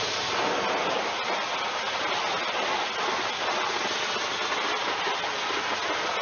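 Oxy-fuel heating torch burning with a steady, even hissing rush as its flame preheats the steel tank sprocket before welding, to keep the temperature difference between weld and metal down.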